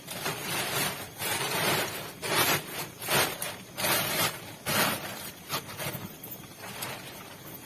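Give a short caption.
A person moving about and handling things on a dirt floor.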